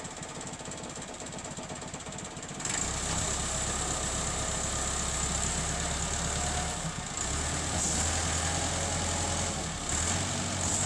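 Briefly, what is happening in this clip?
Massey Ferguson 385 tractor's diesel engine running steadily as the trolley is tipped.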